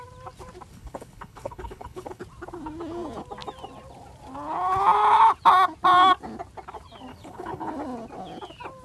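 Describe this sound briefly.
Flock of silkie chickens clucking and chirping as they come out of the coop. There are three louder drawn-out calls.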